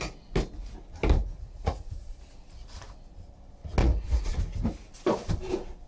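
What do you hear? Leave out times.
A sealed Panini National Treasures trading-card hobby box being opened and handled by hand: irregular cardboard scraping and rustling with sharp knocks.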